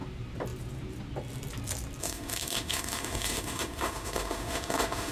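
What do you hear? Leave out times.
Light crinkling and rustling of trading-card packaging, with a few soft clicks, as cards are handled.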